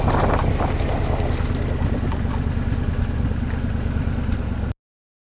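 Twin-turbo Ford Ranger driving on a wet road: a steady low engine and exhaust drone with road and wind noise that slowly fades as the truck eases off. The sound cuts off suddenly about four and a half seconds in.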